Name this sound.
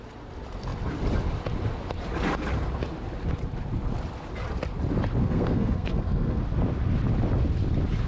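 wind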